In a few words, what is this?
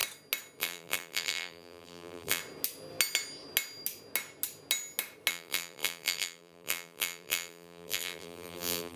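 hammer on anvil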